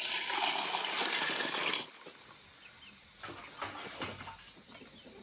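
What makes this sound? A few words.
water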